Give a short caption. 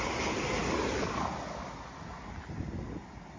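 Two coupled Class 444 electric multiple units, ten coaches, passing through the station at speed without stopping.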